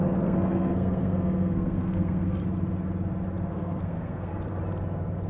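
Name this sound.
aircraft engine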